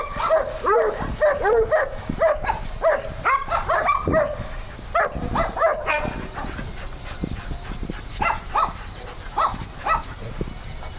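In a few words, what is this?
dog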